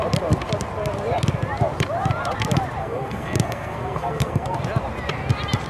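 Soccer balls being kicked and passed by many players at once: a dozen or so sharp, irregular kicks, one of the louder ones about three and a half seconds in. Boys' voices chatter faintly underneath.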